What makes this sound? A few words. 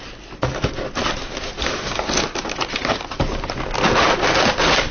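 packaging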